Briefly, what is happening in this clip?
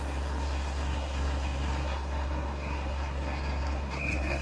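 Sawmill machinery running: the conveyor chains and drives make a loud, steady drone with a constant low hum.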